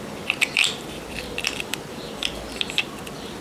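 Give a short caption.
Small clicks and taps of metal sewing-machine bobbins and short PVC plastic tube pieces being handled.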